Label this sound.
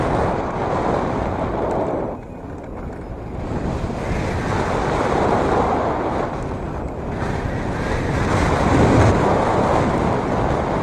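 wind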